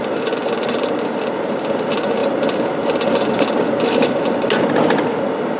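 Steady road and engine noise inside a moving car's cabin, with faint rattles and one sharp click about three-quarters of the way through.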